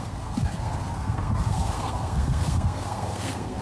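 A sheep's hooves knocking and scuffing on the pen floor as it is let go and moves off: a few irregular soft thumps over a low steady hum.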